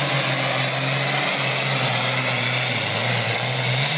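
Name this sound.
tractor engine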